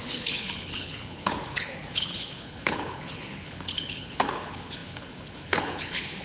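Tennis rally: racket strings striking the ball about every second and a half, five sharp hits in all, over steady background noise.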